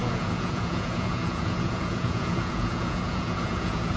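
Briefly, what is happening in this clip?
Miniature ride-on train running along its track, a steady low hum and rumble heard from inside its cab.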